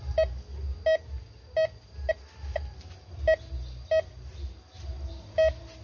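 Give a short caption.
Metal detector giving a run of short, identical beeps at uneven intervals, each one the coil passing over a buried metal target, with a low rumble underneath.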